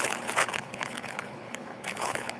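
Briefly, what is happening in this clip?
Jelly bean bag crinkling and rustling in several bursts as beans are picked out of it by hand.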